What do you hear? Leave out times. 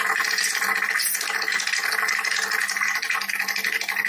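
Steam wand of a SOWTECH 3.5-bar espresso machine frothing milk in a stainless steel pitcher.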